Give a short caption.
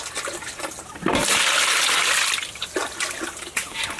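Light clicks and knocks.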